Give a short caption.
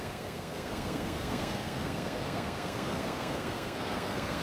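Sea waves breaking and washing onto a sandy beach.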